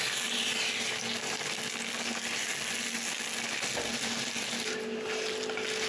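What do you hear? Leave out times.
Beaten eggs sizzling as they fry with bacon pieces in a hot non-stick frying pan, a steady hiss, while a spatula stirs them, with small clicks and scrapes of the spatula on the pan.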